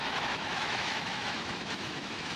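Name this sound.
jet engine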